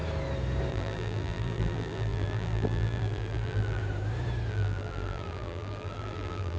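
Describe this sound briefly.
A road vehicle's engine running steadily while under way.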